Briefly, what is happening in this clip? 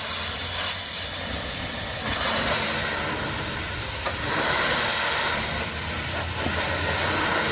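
Pressure washer's high-pressure water jet hissing steadily as it sprays the back of a truck cab and chassis.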